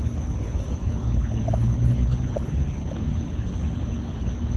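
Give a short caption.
Steady high insect chirring over a low outdoor rumble, with a single faint click late on.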